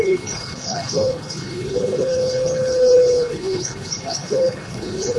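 Barbary dove of the Indonesian long-voiced 'puter pelung' type cooing: a short note, then a long drawn-out coo held on one pitch that drops at its end, repeated about every three seconds.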